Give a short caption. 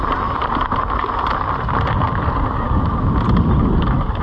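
Mountain bike riding down a dirt flow trail: wind rushing over the helmet-camera microphone, tyres rolling on gravelly dirt and the bike rattling and clicking over bumps, with a thin whine that wavers in pitch.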